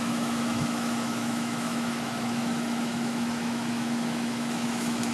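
Steady hum of an outdoor air-conditioning condenser unit running, with one low, even tone over a soft fan noise.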